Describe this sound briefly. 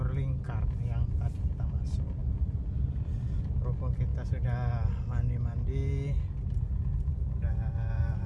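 Steady low rumble of a car's engine and tyres heard inside the moving car's cabin, with a voice talking over it at intervals.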